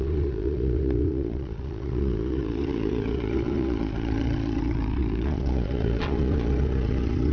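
A vehicle engine idling steadily close by, a continuous low rumble, with a single short click about six seconds in.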